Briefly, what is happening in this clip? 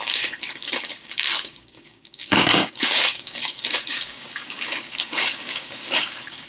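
Scissors snipping open a plastic poly mailer.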